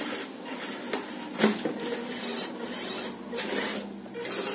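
Electric motor and gears of a radio-controlled scale model IFA W50L truck whirring, rising and falling with the throttle as it climbs over a cardboard box. There is a sharp knock about one and a half seconds in.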